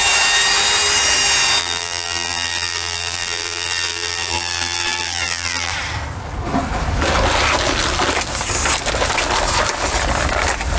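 Electric drill with a paddle mixer stirring mortar in a bucket: a steady high whine that winds down and stops about five and a half seconds in. After that come irregular scraping and knocking sounds as the mortar and tools are handled.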